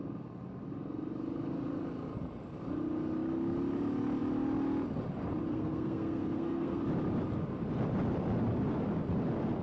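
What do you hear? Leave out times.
Motorcycle riding through traffic with vehicle horns honking.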